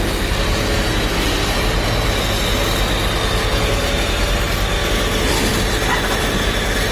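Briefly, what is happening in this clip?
Car crusher's engine-driven hydraulic power unit running steadily.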